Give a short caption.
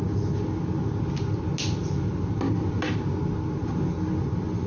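Steady low rumbling background noise with a few sharp clicks.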